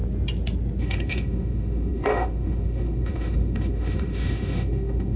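Small handling clicks and paper rustles from a fountain pen and planner pages being handled, with one sharp, louder click about two seconds in, over a steady low room hum.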